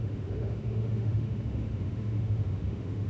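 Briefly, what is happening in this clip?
Cabin noise of a Fokker 50 turboprop airliner heard from a window seat during landing: the steady low drone of its propellers and engines, with an even low hum that does not let up.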